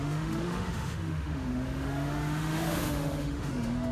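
BMW E36 M3's engine running hard, its pitch rising and falling gently as the throttle is worked.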